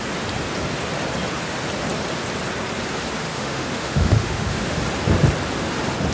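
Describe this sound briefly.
Heavy rain falling steadily.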